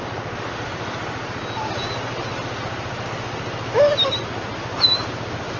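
A few short, high animal calls with quick rising pitch, a cluster about four seconds in and a sharper, louder one about five seconds in, over a steady background hiss.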